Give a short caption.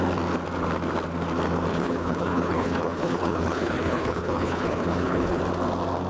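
EGO LM2130 56-volt cordless electric lawn mower running at full speed with a steady, even hum from its blade motor. It is pushed through a deep layer of dry fallen leaves, mulching them, which adds a rushing, crunching noise over the hum.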